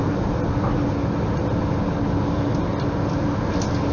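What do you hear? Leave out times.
Interior of a DB class 442 (Bombardier Talent 2) electric multiple unit: the steady hum of its onboard equipment with a low constant tone.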